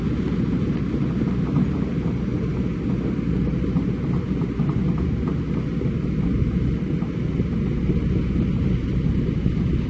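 Kobelco hydraulic excavator's diesel engine running steadily, a deep, even engine sound with no sharp knocks.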